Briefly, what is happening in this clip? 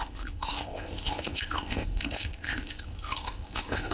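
Close-miked chewing of grilled dried filefish fillet (jwipo): a steady run of small, crisp clicks as it is bitten and chewed.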